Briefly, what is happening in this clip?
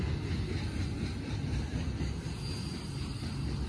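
Double-stack intermodal freight cars rolling past: a steady low rumble of steel wheels on the rails, with a few brief high-pitched wheel squeals.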